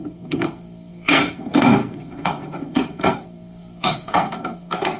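Sharp metallic clicks, about ten in a row at uneven intervals, as a small magnet snaps onto metal bench-dog pins and pulls them up out of the holes in a workbench top.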